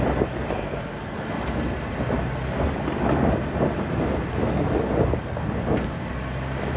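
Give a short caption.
SsangYong Rexton Sports pickup's diesel engine pulling steadily at low speed as it crawls up a steep, rocky dirt slope on oversized off-road tyres. Stones and gravel crunch and knock irregularly under the tyres.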